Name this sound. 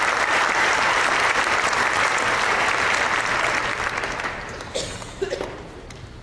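audience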